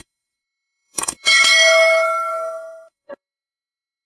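A few sharp clicks, then a single bell-like ding that rings out and fades away over about a second and a half, with a short blip after it.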